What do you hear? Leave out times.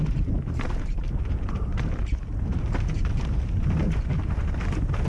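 Wind buffeting a helmet-mounted camera during a fast mountain-bike descent, a steady low rumble with frequent rattling knocks as the tyres run over the wet dirt trail and roots.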